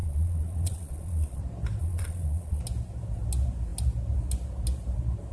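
Computer mouse clicking about ten times at an uneven pace while the globe on screen is dragged around, over a steady low hum.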